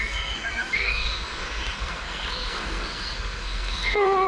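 Small birds chirping over a steady rushing background of river water. Near the end a short, loud pitched sound is held briefly and then drops steeply in pitch.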